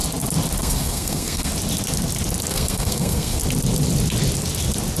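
Steady rain falling, with scattered drops ticking over a low, even rumble.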